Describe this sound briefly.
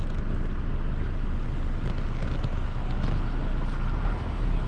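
Car driving along a road: steady low rumble of engine and tyre noise.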